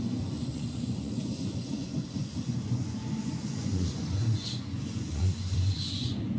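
A loud, steady low rumble, with two short hisses about four and a half and five and a half seconds in.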